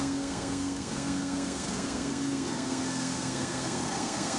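Twin Yamaha 250 outboard motors running at steady cruising speed with the boat on plane. The engines drone at an unchanging pitch under a rush of wind and water.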